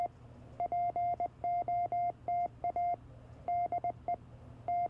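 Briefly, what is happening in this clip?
CFT1 CW transceiver's sidetone sending a stored memory message, set up as a CQ call, in Morse code: a single high beep keyed in dots and dashes, over a steady low hum.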